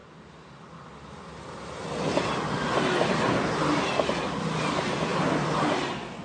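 TER diesel railcar passing close by at speed. Its rumble builds as it approaches, then the wheels clatter sharply over the rails for about four seconds before it fades away.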